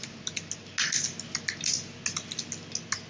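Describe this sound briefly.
Typing on a computer keyboard.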